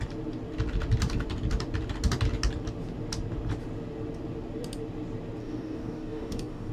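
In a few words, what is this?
computer keyboard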